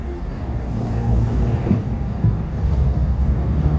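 A running engine makes a steady low hum, with a single short knock about two seconds in.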